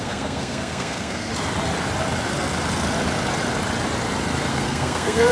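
Road vehicle engine running, a steady low rumble that grows a little louder partway through, with a voice starting near the end.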